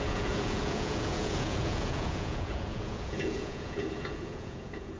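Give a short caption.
Loud rush of water and spray from a spent rocket booster that has just splashed down into the ocean, slowly fading as the turbulence dies away, with wind buffeting the microphone.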